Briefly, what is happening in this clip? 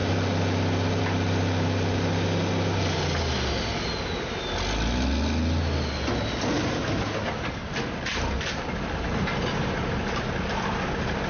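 A 1982 American LaFrance CTC garbage truck's engine runs steadily while its Heil Formula 7000 automated side-loader arm lifts and dumps a cart.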